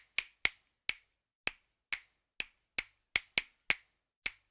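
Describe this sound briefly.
Short, dry, click-like hits from the EZdrummer 2 virtual drum kit, auditioned one hit at a time.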